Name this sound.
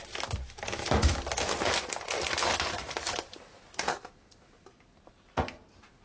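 plastic packaging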